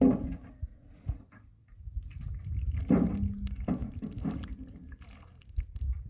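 Liquid poured from a bucket and spread with a squeegee over plastic sheeting on a roof, splashing and scraping. There are two sharp knocks, one just after the start and a louder one about halfway with a short ring.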